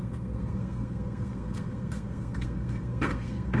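A tarot deck being shuffled by hand: faint, irregular soft clicks of cards sliding over one another, over a steady low hum.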